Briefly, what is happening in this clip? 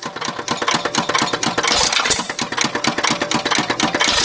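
1915 Root & VanDervoort 1.75 hp hit-and-miss engine running.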